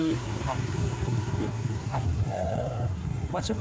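A motor engine running steadily, a low rumble under slow speech.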